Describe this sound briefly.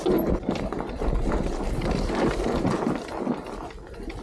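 Mountain bike rattling over a rough, stony trail.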